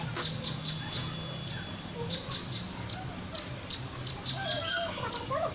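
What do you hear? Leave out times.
Small birds chirping.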